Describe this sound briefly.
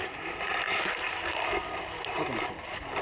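Handling noise from a tandem paragliding landing: rustling, scraping and clicking of harness gear, glider lines and the camera mount against grass.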